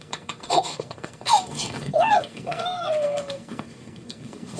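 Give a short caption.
Kitten mewing in several short calls that rise and fall in pitch.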